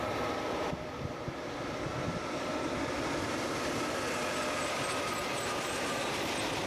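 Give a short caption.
Freight train passing: an Sr1 electric locomotive and a long string of covered freight wagons running by on the rails.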